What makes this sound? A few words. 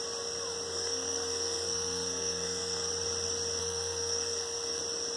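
hum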